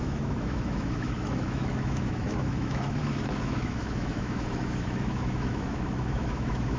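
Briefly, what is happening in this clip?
A boat's motor running steadily with a low, even hum, under wind and water noise against the hull.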